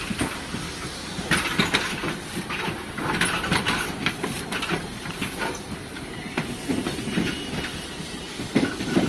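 Hiroshima Electric Railway streetcar running past close by: a low running rumble with irregular clattering knocks of the wheels on the track. The sound cuts off abruptly about a second before the end and gives way to quieter street ambience.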